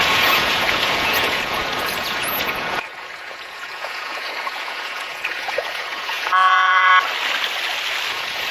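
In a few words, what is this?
horn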